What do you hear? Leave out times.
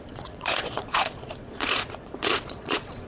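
Close-miked chewing of a mouthful of seafood jjamppong noodles: wet mouth clicks and crunchy bites in irregular bursts.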